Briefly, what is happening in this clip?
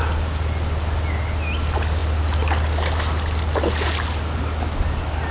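Steady low rumble of wind on the microphone.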